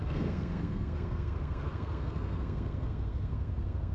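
Quad bike engines running at low speed, a steady low rumble.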